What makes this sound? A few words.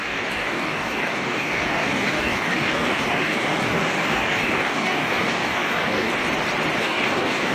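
rain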